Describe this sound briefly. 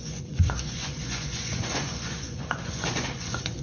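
Paper chopstick wrapper crinkling and tearing as disposable chopsticks are unwrapped.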